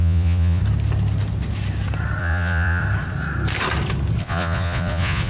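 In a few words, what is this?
chicken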